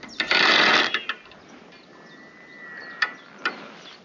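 A hooked chub splashing at the surface of shallow water about half a second in, the loudest sound, followed by scattered clicks of a fishing reel being wound in.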